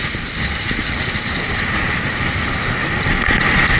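Steady rush of wind and rolling noise from a moving bicycle, with a couple of sharp clatters about three and a half seconds in.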